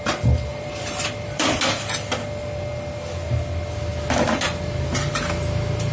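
Steel and ceramic kitchen bowls knocking and clinking as they are moved and set down on a steel tray and the stove top: scattered sharp knocks, the loudest two close together about one and a half seconds in and another cluster a little past the middle, over a faint steady hum.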